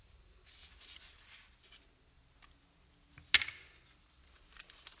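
Soft rustling of parchment paper and gloved hands handling dough, broken by one sharp knock a little over halfway through as a blue-sleeved rolling pin is set down on the countertop.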